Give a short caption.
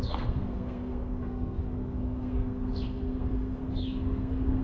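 A car driving along, with a steady low rumble from the engine and road under a constant low hum.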